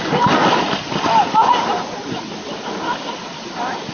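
Shallow seawater lapping and sloshing around a camera held at the water's surface, with a single sharp knock at the very start. Faint distant voices come through about a second in.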